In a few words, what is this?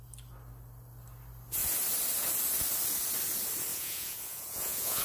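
steam cleaner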